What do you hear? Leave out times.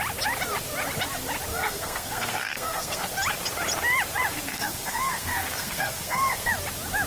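A covey of quail foraging on the ground, giving many soft overlapping chips and chatter calls.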